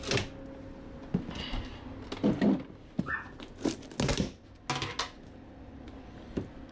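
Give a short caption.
Kitchen handling sounds while a frappe is made: a blender jug and its lid handled and ice cream scooped into the jug, giving scattered knocks and clatters over a faint steady hum.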